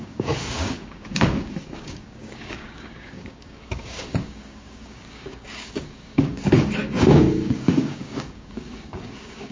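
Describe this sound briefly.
Cardboard being handled: a shoebox shifted and pulled out of a corrugated shipping carton, with irregular scraping and knocking of cardboard on cardboard.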